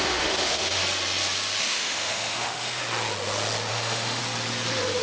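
Freightliner race truck's diesel engine running hard as the truck passes close by and pulls away uphill. Its low engine note steps up about half a second in and drops back near the end.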